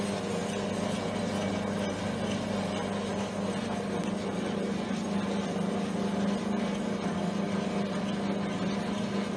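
Double-feed garlic root and stem cutting machine running steadily, its circular cutting blades turning, with an even mechanical hum.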